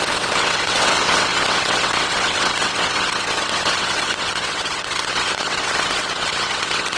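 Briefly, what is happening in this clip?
Electric motor and propeller of an FPV model aircraft running steadily under power, a constant whine of several steady tones over rushing air noise.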